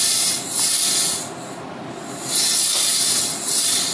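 Metal slinky stretched along a floor, its coils shimmering with a high metallic hiss as compression pulses are pushed along it; the hiss comes in several swells.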